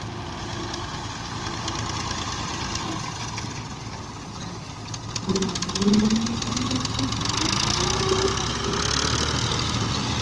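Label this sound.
tractor engine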